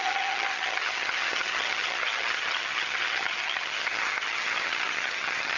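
Audience applauding steadily at the end of a freestyle unicycle routine.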